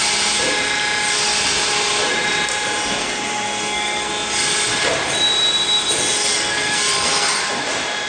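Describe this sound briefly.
Thalmann ZR long folder running a bend cycle: its hydraulic pump runs with a steady hum and tone, and there are several surges of metallic scraping and rattling as the folding beam swings and the long sheet-metal part is bent.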